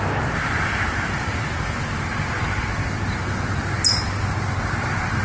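Steady outdoor background noise with a low hum underneath, and one short high chirp about three and a half seconds in.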